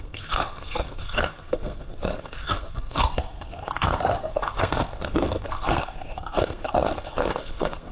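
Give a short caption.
Hard ice cubes crunched and chewed between the teeth, a rapid run of sharp cracks and grinding that keeps going without a break.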